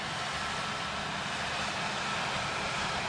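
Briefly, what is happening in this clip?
John Deere tractor engine running under load while its McHale Fusion baler-wrapper works, baling silage.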